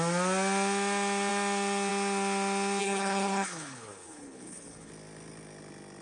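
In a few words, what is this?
chainsaw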